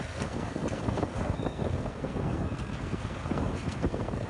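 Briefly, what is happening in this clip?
Diesel tractor engines working hard under load as two tractors, one of them a Mahindra 575 DI, pull disc implements through the soil, a steady dense engine sound.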